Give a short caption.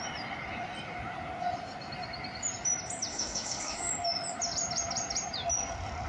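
Songbirds singing.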